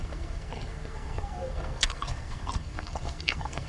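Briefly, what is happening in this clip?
Close-up chewing of grilled apple snail meat and herb leaves, with many small wet mouth clicks throughout.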